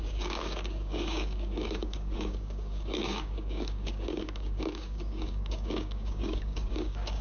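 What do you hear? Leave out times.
Frost-covered chunks of coloured ice being bitten and chewed, a run of irregular crunches over a steady low hum.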